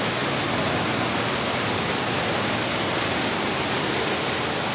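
Muddy floodwater rushing fast over a submerged road and its stones: a steady, even rush of water.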